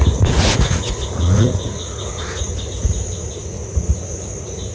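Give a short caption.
Crickets chirping steadily in the background, with a few handling clicks and knocks.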